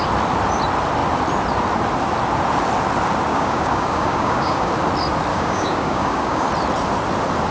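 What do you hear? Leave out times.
Steady outdoor background noise with a small bird chirping now and then.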